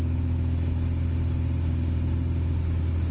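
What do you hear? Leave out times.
Cessna 172's piston engine and propeller running steadily in flight, a constant low drone heard inside the cabin.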